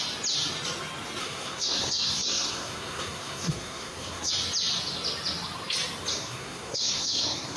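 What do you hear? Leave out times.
A bird chirping.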